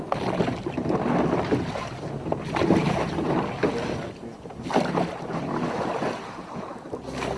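Sea water washing and slapping against a sailing yacht's hull as it rolls in the swell, surging every couple of seconds, with wind buffeting the microphone.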